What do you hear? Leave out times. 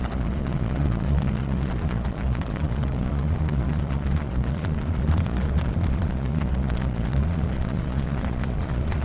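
Wind buffeting the microphone: a steady low rumble with a faint hiss over it.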